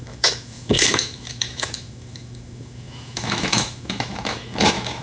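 Colored pencils being handled and picked from a set: scattered light clicks and knocks of wooden pencils against each other and the table, with a short stretch of rustling in the middle.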